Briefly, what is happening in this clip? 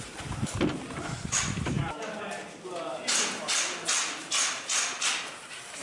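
Carbine fire in a room-clearing drill.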